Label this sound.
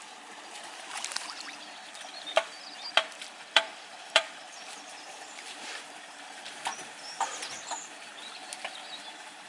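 ticking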